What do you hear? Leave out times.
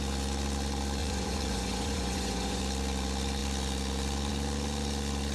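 A Samsung SE350LC-2 excavator's newly fitted diesel engine running steadily and loud, with no hood over it.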